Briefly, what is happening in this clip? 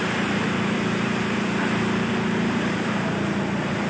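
Typhoon wind and heavy rain on a metal-roofed covered gym: a loud, steady roar that swells several times in gusts.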